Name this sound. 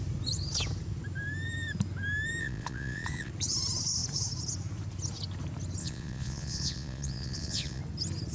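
monkey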